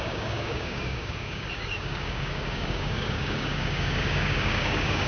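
Car engines idling in a stopped traffic jam: a steady low hum under a wash of road noise as a bicycle passes close by the queued cars.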